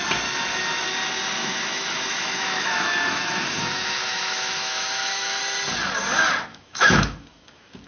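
12-volt cordless drill driving a long screw into a stucco wall, its motor running steadily for about six and a half seconds and then stopping, followed by two brief bursts. The screw goes in far without hitting anything, with no plywood behind the stucco to grip.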